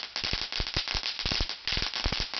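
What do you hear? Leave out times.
Shogun 'Crackling Crawfish' ground firework burning: a dense, unbroken crackle of many small rapid pops that goes on without pause.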